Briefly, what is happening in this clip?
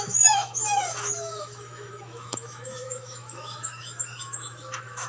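A dog whimpering.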